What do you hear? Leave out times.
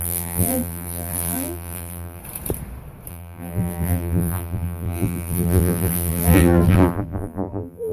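Soft voices without clear words.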